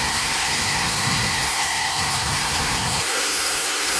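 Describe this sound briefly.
Metal-cutting power tools, including a portable band saw cutting steel square tubing, run loud and steady through most of the clip.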